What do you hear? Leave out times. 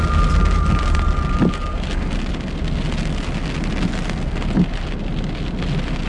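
Heavy rain pattering on a moving car's windshield and roof over a low road rumble.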